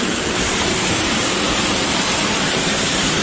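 Small waterfall pouring off a ledge of rock into a shallow pool, a steady, even rush of falling water close by.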